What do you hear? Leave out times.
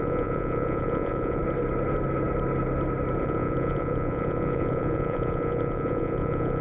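Polaris Sportsman 570 ATV's single-cylinder engine running at a steady speed while riding over a rocky dirt road, with several held steady tones over its low rumble.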